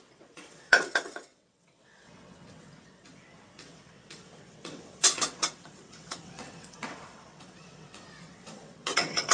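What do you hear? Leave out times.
Ceramic tea cups knocking and clinking against one another and a hard surface as they are handled and set in place, in several quick clusters of sharp clicks.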